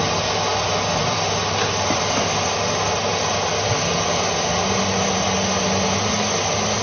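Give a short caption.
Homemade plastic pelletizing machine running, its electric motor giving a steady hum.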